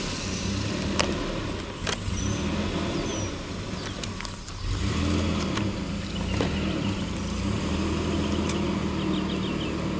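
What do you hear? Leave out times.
An engine running steadily.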